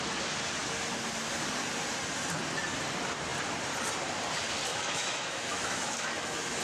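Cat 340SB demolition excavator working: its engine and hydraulics run steadily while the multi-processor jaws crunch and scrape through concrete rubble.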